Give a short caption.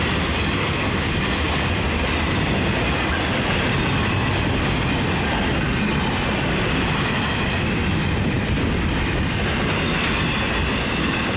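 Freight train rolling past at speed.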